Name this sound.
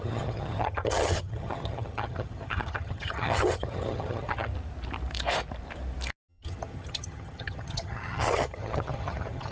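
eating noodles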